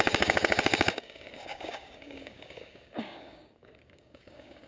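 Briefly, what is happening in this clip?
Airsoft rifle firing three rapid full-auto bursts close by.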